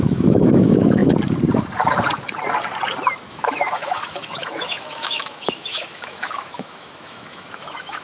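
Feet wading through the shallow water of a flooded rice paddy, splashing loudest in the first two seconds and then moving in fainter, scattered sloshes, with one sharp click near the middle.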